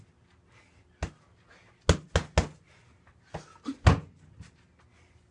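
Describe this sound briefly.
Punches and kicks landing on a tall heavy bag: sharp thuds in irregular combinations.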